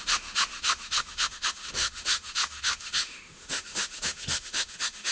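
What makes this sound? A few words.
wire brush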